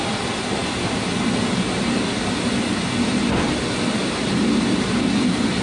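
British Rail Class 101 diesel multiple unit running slowly past along the platform: a steady rumble of engine and wheels that grows a little fuller in the second half, with a single short knock about three seconds in.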